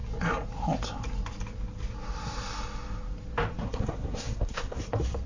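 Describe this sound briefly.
A small circuit board being handled and turned over on a wooden workbench while soldering: scattered light clicks, taps and scraping.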